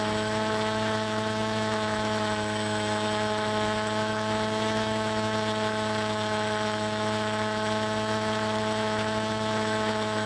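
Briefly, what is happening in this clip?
Electric motor and pusher propeller of a foam RC flying wing, heard close up from the onboard camera, running at a steady pitch at constant cruise throttle.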